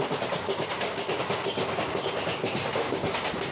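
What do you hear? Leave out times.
Wheels of a moving passenger train clattering over the rails at speed: a fast, uneven run of clicks over a steady rumble and hum.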